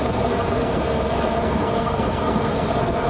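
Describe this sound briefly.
Boeing 727 flight-deck noise during a landing.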